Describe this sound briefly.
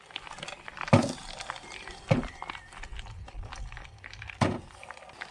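Oil crackling and sizzling in a frying pan, with several sharp knocks against the pan.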